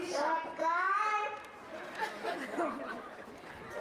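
Speech: a woman talking into a microphone for about a second and a half, then quieter chatter.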